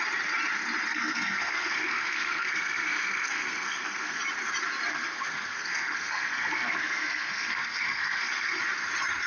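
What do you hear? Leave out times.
Tomy Fearless Freddie battery-powered toy train running laps of its plastic track: a steady motor whirr with light clicks from the wheels, rising and falling in loudness as it goes round the oval.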